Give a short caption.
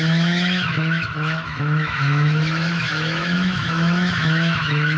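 Toyota Altezza RS drifting.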